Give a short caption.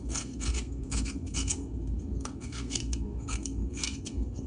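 A kitchen knife slicing through a red bell pepper held in the hand.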